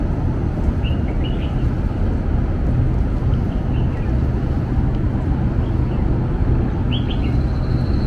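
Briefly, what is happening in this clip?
Birds giving short, scattered chirps over a steady low rumble and hum.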